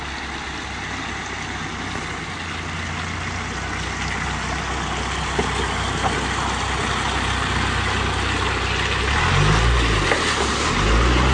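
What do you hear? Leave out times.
Jeep Wrangler engine pulling at low revs as it drives through a shallow stream, water splashing around the wheels, growing louder as it approaches.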